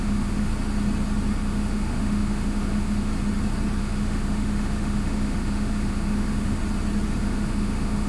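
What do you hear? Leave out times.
A steady mechanical hum with a constant tone.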